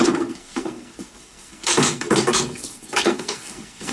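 Wooden doors and cupboard doors being opened and shut in a hurried search, with a few sharp knocks and bumps: one at the start, one about two seconds in and one about three seconds in.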